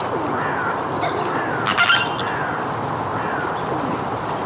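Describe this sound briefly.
A flock of Chilean flamingos calling.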